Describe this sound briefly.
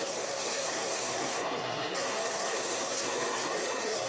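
Hobby spray booth's exhaust fan running steadily, a loud even rush of air with a faint hum.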